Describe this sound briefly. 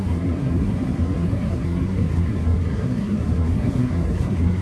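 Scania K230UB single-deck bus's five-cylinder diesel engine and road noise heard from inside the saloon while the bus travels at speed: a steady low drone.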